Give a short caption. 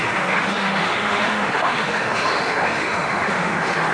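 Rain falling steadily, with a few sharper drops hitting close by now and then.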